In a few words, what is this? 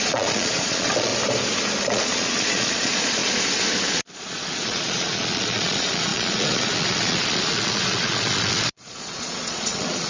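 frying food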